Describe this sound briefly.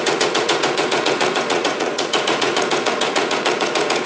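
Power hammer running, hammering rapidly and evenly on an aluminum panel between a linear stretch die below and a flat top die, stretching the metal to raise an area of the panel.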